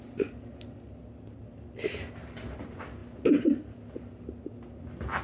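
Kittens playing on a mattress and sofa: scattered soft taps and rustles of small paws, with a sharp double sound about three seconds in.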